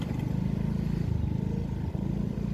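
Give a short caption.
Yamaha scooter's small engine running under way, its pitch rising and falling several times as the throttle is opened and eased in traffic, with wind noise on the microphone.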